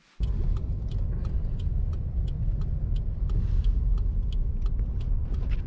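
Steady low rumble of a car driving, heard from inside the cabin, with light ticks scattered throughout. It starts abruptly about half a second in.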